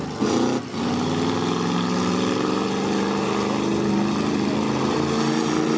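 Stock V8 engines of demolition derby cars running, one engine's note rising and falling gently with the throttle.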